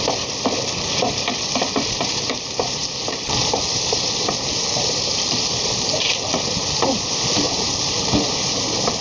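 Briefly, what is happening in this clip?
Sliced mushrooms sizzling steadily in hot olive oil in a pot, with a wooden spoon stirring them and clicking against the pot now and then.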